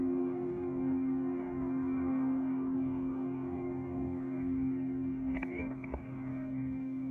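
Large gong played with a soft felt mallet, ringing in a steady low hum that swells and eases slowly. A few light knocks come about five seconds in.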